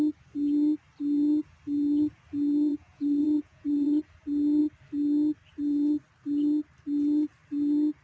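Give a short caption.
Quail lure call.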